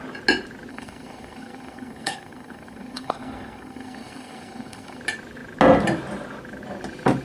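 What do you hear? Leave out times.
Clinks and knocks of a plate and serving utensils while boiled potatoes are served onto a plate.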